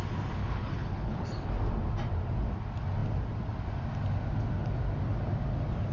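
Engine and road noise of a moving open-air safari bus heard from inside it: a steady low rumble under an even rushing noise.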